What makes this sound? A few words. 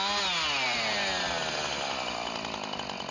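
chainsaw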